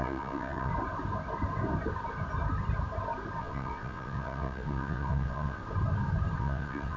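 Marker pen writing on a whiteboard, faint and irregular strokes, over a steady faint electrical hum in the room.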